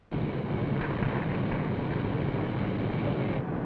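Steady roar of a shipyard furnace heating steel frame ribs red hot. It starts abruptly a moment in.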